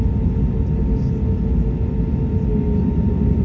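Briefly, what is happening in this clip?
Airliner cabin noise: a steady low rumble from the jet engines with a steady whine over it.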